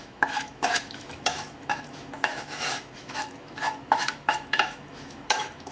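Wooden spatula scraping thick chicken masala out of a nonstick pan into a nonstick pot, with repeated sharp taps of the spatula against the pan and pot among the softer scrapes.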